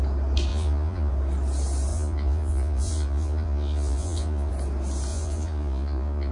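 Printed cotton cloth rustling in several short swishes as a white plastic pipe is pushed through its sewn sleeve, over a steady low hum.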